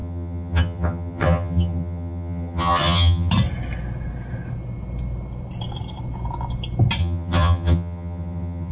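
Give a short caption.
Kitchen utensils and dishes clinking and knocking together: irregular single clinks and taps, some ringing briefly.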